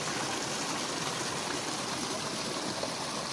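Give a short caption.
Small rocky mountain stream running over stones and spilling down a little waterfall between boulders.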